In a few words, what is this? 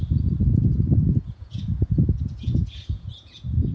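birds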